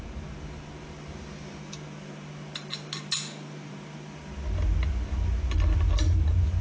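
Light metal clicks and clinks of a steel torch-holder bracket and its bolts being handled and offered up to a metal plate: a quick run of taps in the middle, the sharpest at the end of it, and one more near the end. From about four and a half seconds in, a low rumble of handling noise runs under them.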